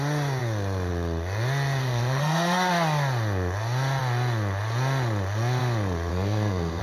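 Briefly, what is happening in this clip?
Two-stroke chainsaw cutting into a big oak.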